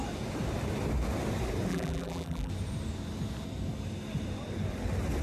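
Small waves breaking and washing up a sandy beach, with wind rumbling on the microphone and a strong gust about a second in.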